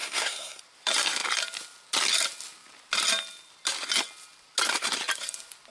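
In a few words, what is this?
hoe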